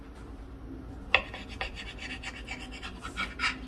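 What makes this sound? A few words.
knife cutting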